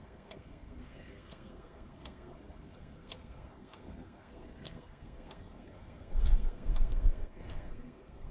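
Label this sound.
computer clicks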